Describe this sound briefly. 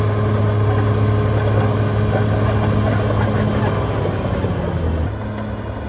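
Caterpillar D6R XL bulldozer's diesel engine working as the dozer pushes a load of earth with its blade, a loud steady drone.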